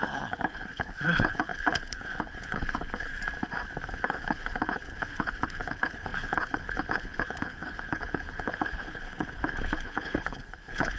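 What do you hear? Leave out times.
Mountain bike ridden fast on a rough dirt trail: a constant clatter of rattling and knocking as the bike and the camera on it jolt over the ground, over a steady hiss.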